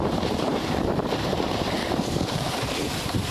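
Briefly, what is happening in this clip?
Wind buffeting the microphone and skis scraping over packed snow during a downhill run.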